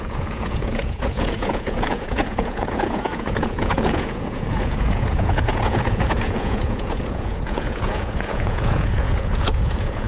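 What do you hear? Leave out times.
Wind buffeting the microphone over the rattle and tyre noise of a cross-country mountain bike riding rough trail, with scattered sharp clicks and knocks.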